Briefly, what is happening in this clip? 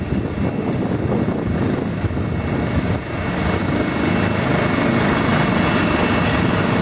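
Eurocopter EC135 air ambulance helicopter running on the ground, main rotor turning, ready to depart.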